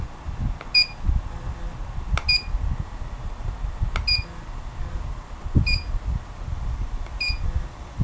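IntelliQuilter computer beeping as its stylus taps the touch screen: five short high beeps, each just after a light tap, about every one and a half seconds, each beep confirming that the tap has landed on a snap point. Under them, low thumps and rumble of the longarm quilting machine being moved by its handles.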